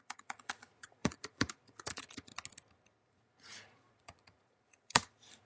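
Typing on a computer keyboard: a quick run of key clicks for about three seconds, then a short soft hiss and a few scattered keystrokes, the loudest a little after four and a half seconds in.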